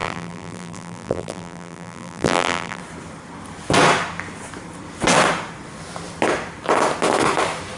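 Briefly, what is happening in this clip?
Rubber-soled Nike Air Force 1 sneakers stomping repeatedly on a stuffed plush dinosaur on a wooden floor.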